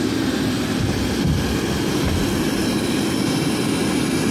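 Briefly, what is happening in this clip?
Roborock S5 Max robot vacuum running with a steady whir and a constant low hum.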